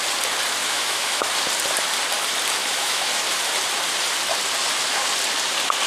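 Heavy rain falling steadily on wet asphalt, a constant hiss, with two sharp taps, one about one and a half seconds in and a louder one near the end.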